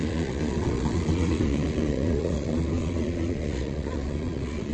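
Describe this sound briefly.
CSX freight train rolling past steadily, a continuous rumble of steel wheels on rail.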